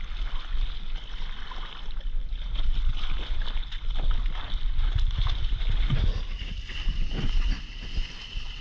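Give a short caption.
Seawater rushing and sloshing around a soft-top surfboard close to the camera.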